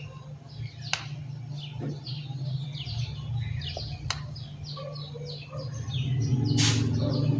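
Small birds chirping in quick, short falling notes over a steady low hum, with two sharp clicks and a louder noisy burst near the end.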